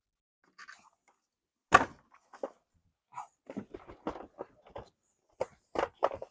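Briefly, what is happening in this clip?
A roll-out car-side awning being opened from its roof-rack bag.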